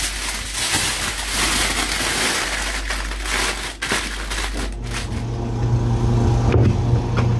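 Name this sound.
aluminium foil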